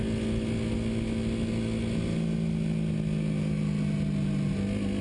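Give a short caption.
KTM RC200's 200 cc single-cylinder four-stroke engine pulling on the move.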